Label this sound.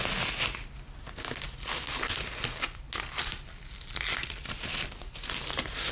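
crinkling wrapper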